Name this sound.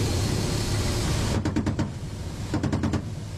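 helicopter cannon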